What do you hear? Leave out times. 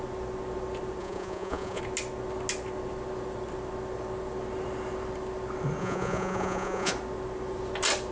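Sharp clicks of front-panel switches and knob detents being worked on a Tektronix 485 oscilloscope.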